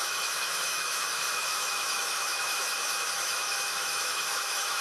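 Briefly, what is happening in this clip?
Cordless drill turning a 12 mm diamond-coated bit against the glass of a wet wine bottle: a steady high grinding with a thin whine.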